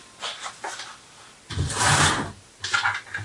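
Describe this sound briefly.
Empty plastic food-storage buckets with screw-on lids being picked up and handled: a few soft hollow knocks and scrapes.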